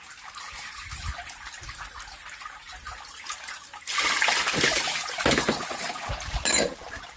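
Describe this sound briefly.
Water trickling steadily.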